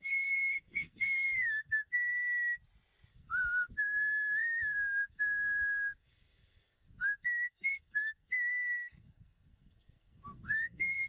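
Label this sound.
whistling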